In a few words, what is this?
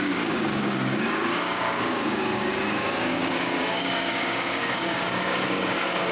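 armoured vehicle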